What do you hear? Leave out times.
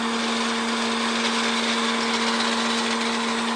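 Truck-mounted borewell drilling rig running steadily while drilling: a constant engine and compressor hum over a rushing hiss of air.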